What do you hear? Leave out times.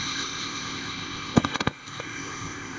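Freight train of tank cars rolling through a grade crossing: steady running noise.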